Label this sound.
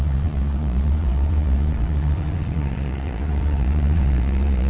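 engine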